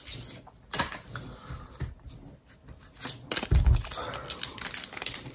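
Foil booster pack wrapper crinkling and being torn open across the top, a run of crackles that grows denser in the second half. There is a dull thump about three and a half seconds in.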